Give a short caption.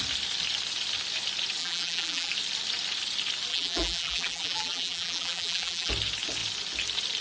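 Flour-coated chicken cutlets sizzling as they pan-fry in hot oil in a skillet, a steady crackling hiss.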